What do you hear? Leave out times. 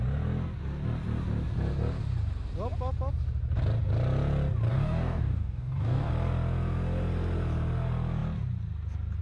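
Quad bike (ATV) engine revving up and down again and again under load as it churns through deep snow.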